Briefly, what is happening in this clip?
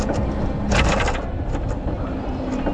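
Wind buffeting the microphone while cycling, a loud steady low rumble, with short clicks and clatters from the ride.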